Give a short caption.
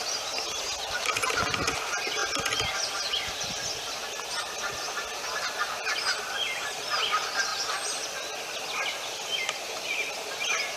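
Painter's tape being peeled off a pickup's plastic side-marker reflector and grille surround: scattered short crackles and rips over steady outdoor background noise, with birds chirping.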